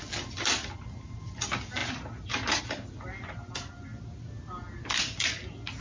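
A paper instruction sheet being unfolded and handled: irregular rustling and crackling, with a sharp crackle just under a second in and two more about five seconds in.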